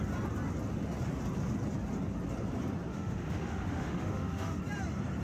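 Loud steady rumble of a Tilt-A-Whirl ride in motion, heard from inside a spinning car, with faint voices over it.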